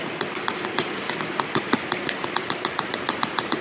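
Chunky glitter being poured from a bag into a clear ornament: a faint, rapid, irregular patter of small ticks, about nine a second, as the flakes hit the inside of the ornament.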